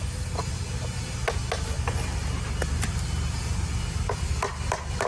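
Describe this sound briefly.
Sharp, short knocks of a hammer driving a screwdriver into the thick bark of a southern live oak, in small clusters of a few strikes, as dead bark is cut back around a trunk wound to clean it up for treatment.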